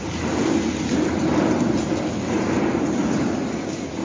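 An audience getting to its feet: a steady shuffle of many people standing up together.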